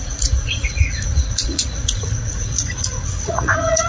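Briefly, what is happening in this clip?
Scattered light clicks and crinkles of a foil blister strip of tablets being handled and pressed out, over a low steady rumble.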